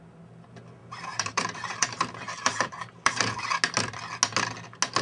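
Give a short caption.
Plastic indexing-drive model, a Geneva-type mechanism with a single indexing finger, spun quickly by hand: the finger and locking rim of the driving wheel clatter against the pins of the driven wheel as it indexes, a fast run of sharp clicks.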